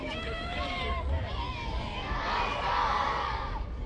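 A group of boys shouting and cheering together, many young voices overlapping, swelling loudest a little past the middle as many call out at once.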